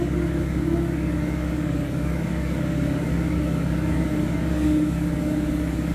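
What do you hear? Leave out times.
Hydraulic excavator's diesel engine running steadily while digging.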